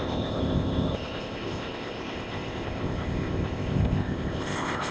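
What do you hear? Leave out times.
Fishing line being pulled off a large spinning reel against its drag as a drone carries the bait out.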